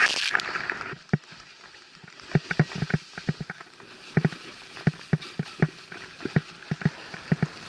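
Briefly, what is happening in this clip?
Wind and snow rushing past a camera riding down a deep-powder slope.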